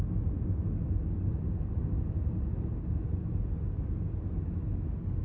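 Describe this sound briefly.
Steady low rumble of a moving car: road and wind noise.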